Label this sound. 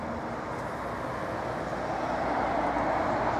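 road traffic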